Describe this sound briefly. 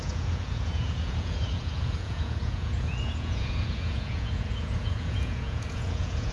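Outdoor ambience: a steady low rumble, with small birds chirping now and then in short runs of high notes.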